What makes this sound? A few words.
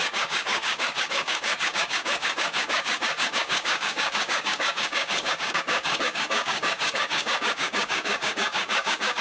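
handsaw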